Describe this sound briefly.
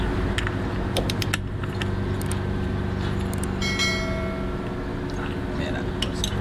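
Light metallic clinks of tools and clutch parts being handled over a steady background of engine and vehicle noise.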